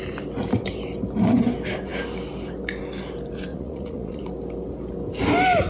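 Metal spoons stirring and scraping in ceramic mugs, with a few light clinks against the mug walls. There is a short soft vocal sound a little under one and a half seconds in, and a brief voice sound near the end.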